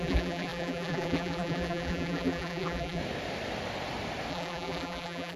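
Snow-fed mountain stream rushing over rocks: a steady, even white-water noise. About five seconds in it drops to a quieter, duller noise.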